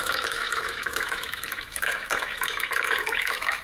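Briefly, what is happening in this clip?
A thin stream of fresh ginger-lemon-apple juice poured into a small glass tumbler, splashing and frothing as the glass fills.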